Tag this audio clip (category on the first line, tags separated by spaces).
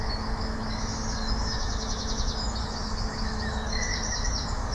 Soundscapes > Nature
soundscape nature meadow alice-holt-forest phenological-recording natural-soundscape raspberry-pi field-recording